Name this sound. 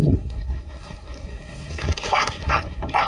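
dog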